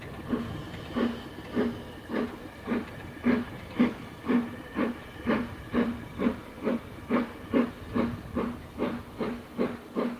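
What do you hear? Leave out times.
Steam locomotive starting away under power.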